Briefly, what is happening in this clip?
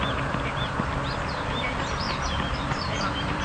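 Small birds chirping: many short, quick chirps that rise and fall, overlapping one another, over a steady outdoor rush of noise.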